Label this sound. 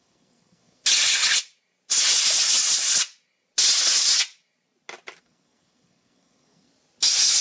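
air blow gun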